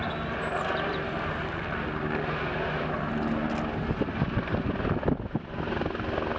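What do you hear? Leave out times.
Rally cars going flat out on a stage, one after another: the engines rev hard and shift up through the gears, the pitch climbing, breaking at each shift and dropping as each car passes.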